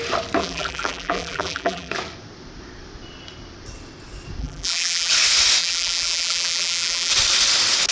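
A tempering of seeds, lentils, peanuts and curry leaves crackles and spits in hot oil in a kadai. About four seconds in, tamarind water hits the hot oil with a sudden loud hiss and keeps sizzling steadily, flaring again near the end as more is poured.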